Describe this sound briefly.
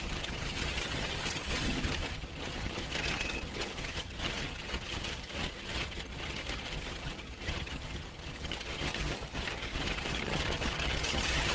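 Heavy rain falling in a thunderstorm, a dense steady hiss.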